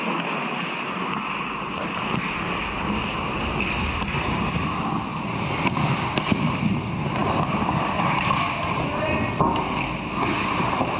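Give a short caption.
Ice hockey play around the net.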